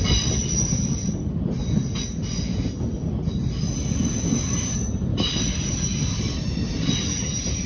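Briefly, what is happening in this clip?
LNER Azuma train moving slowly along the platform, its wheels rumbling steadily, with a high-pitched wheel squeal that comes and goes several times.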